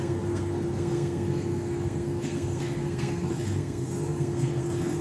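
Oxy-acetylene torch flame running steadily as it heats steel for a weld on a spear head, over a constant steady hum.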